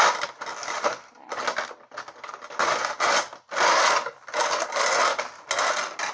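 Tape being pulled and cut off a clear plastic statue box, the stiff plastic packaging crackling and rustling in irregular bursts.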